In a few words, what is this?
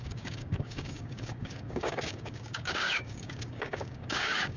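scraping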